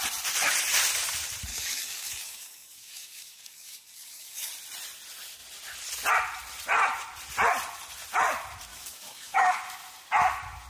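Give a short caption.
Wheaten Terrier barking in play.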